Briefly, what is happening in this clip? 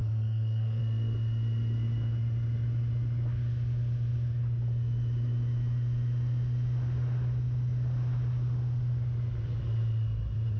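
Motorcycle engine running steadily on the move, with road and wind noise underneath.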